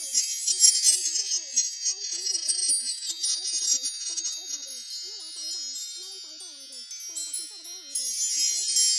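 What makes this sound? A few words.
wind chime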